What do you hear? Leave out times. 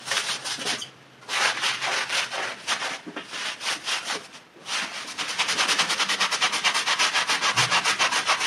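Stiff bristle brushes scrubbing a soapy, wet, muddy rug in quick back-and-forth strokes. A long-handled push brush does the scrubbing first.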